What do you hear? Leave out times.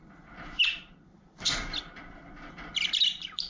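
Pet budgerigars chirping.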